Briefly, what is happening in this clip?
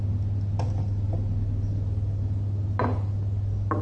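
Laboratory glassware being handled.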